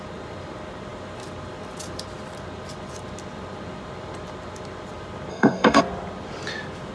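Three quick sharp clicks close together about five and a half seconds in, with a few faint ticks earlier: a fresh piece of tape being handled and cut.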